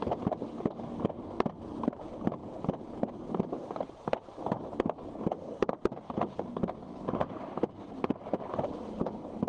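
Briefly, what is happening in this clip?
Alpine slide sled running fast down its trough: the wheels rumble steadily, with dense, irregular rattling clicks.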